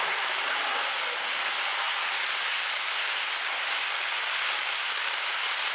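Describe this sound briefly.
Model train running on layout track: a CFR 060-EA electric locomotive model and its passenger coaches make a steady rushing rattle of small wheels on the rails.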